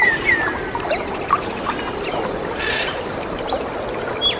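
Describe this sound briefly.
Nature ambience.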